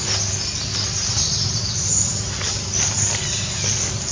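Outdoor ambience: a steady high insect buzz that swells and fades, over a low steady hum, with a few faint clicks.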